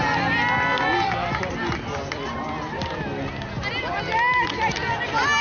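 Several high-pitched girls' voices shouting and cheering over one another from the softball dugout and stands, with the loudest shout about four seconds in, and a few sharp knocks among them.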